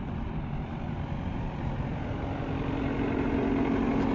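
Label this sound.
backhoe loader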